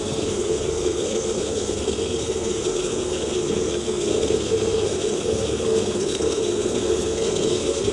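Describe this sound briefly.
Water running steadily from a bathroom tap into the sink.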